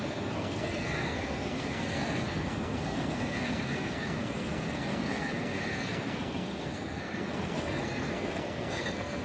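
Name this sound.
freight train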